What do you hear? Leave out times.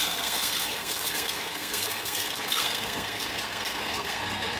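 Electric corn-cracking mill (A180, 2.2 kW motor) running under load, a steady hissing rush of dried corn kernels being cracked between the grinding plates.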